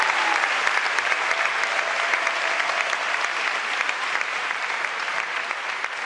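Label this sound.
applause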